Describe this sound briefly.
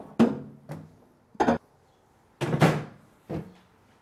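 Countertop microwave oven handled and run: a string of sharp clicks and knocks as the glass bowl goes in and the door is shut.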